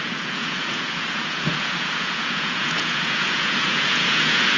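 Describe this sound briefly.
Wind gust in a night-time snowstorm, its hiss of wind-blown snow swelling steadily louder, with a few light ticks.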